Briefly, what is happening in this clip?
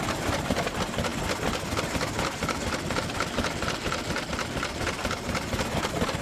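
Several vintage stationary engines running together, with a hopper-cooled Lister stationary engine close by: a steady, fast clatter of overlapping firing strokes at an even level.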